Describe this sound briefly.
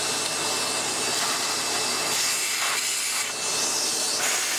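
Vacuum cleaner running steadily, sucking a clog of pine needles out through a Dyson Animal Ball 2's internal hose. Short rattly stretches come and go as debris is drawn through.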